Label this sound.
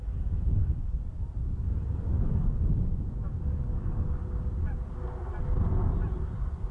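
geese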